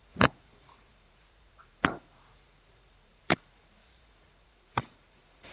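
Four sharp cracks, about one and a half seconds apart, from the vertebral joints of the upper (thoracic) spine as the hands press down during a spinal manipulation. The practitioner attributes the click to joint lubricant returning between the joint's rubbing surfaces.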